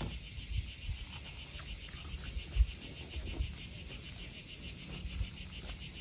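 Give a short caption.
A steady, high-pitched chorus of insects trilling continuously.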